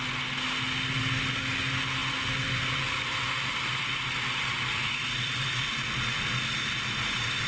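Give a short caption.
Sport motorcycle at highway speed: a steady engine drone that slowly rises and falls in pitch, under a constant heavy rush of wind and road noise.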